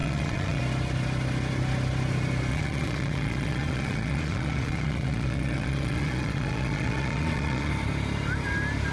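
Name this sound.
vehicle engine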